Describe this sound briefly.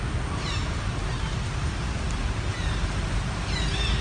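Outdoor ambience.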